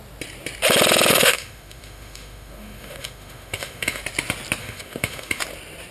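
A short full-auto burst from an electric airsoft rifle (a G36C AEG), a rapid, even string of shots lasting about half a second, about a second in. A few seconds later comes a scatter of light, sharp clicks and snaps.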